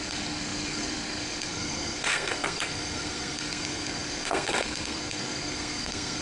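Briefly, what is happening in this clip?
Small hard-plastic clicks and snaps from a Transformers Ravage action figure's hinged parts being folded and swivelled by hand. Single clicks are scattered throughout.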